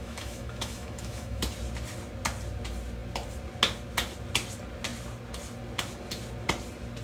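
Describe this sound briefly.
Hands patting aftershave onto freshly shaved face and neck: soft, irregular slaps of fingertips on skin.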